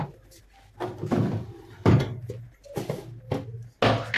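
Clunks and clicks from handling an LG front-loading washing machine: its door pushed shut, then the plastic detergent drawer slid open, with sharp knocks about two seconds in and a loud pair near the end.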